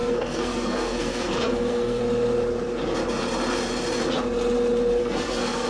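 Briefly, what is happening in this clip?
A benchtop drill press runs with a steady motor hum while its 5/8-inch bit bores through a plywood disc.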